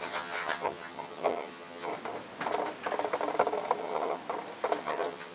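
King quail pecking and scrabbling in a glass bowl: irregular bursts of quick, light taps with a drum-like patter, densest in the second half.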